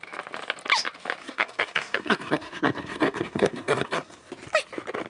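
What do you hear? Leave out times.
Scissors cutting through a cardboard box: a fast run of snips and cardboard scraping.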